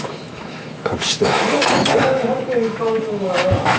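Stainless-steel bowls and dishes being handled at a kitchen sink: a few separate clinks and knocks, most of them in the first two seconds.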